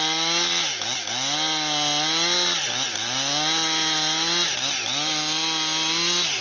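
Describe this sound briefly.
Husqvarna 272XP two-stroke chainsaw running at high revs while ripping lengthwise through a log.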